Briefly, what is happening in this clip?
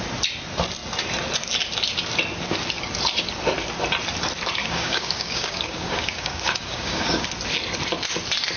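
Close-miked chewing and wet mouth-smacking on grilled chicken, a dense run of crackly, wet clicks as the skin and meat are bitten and pulled apart.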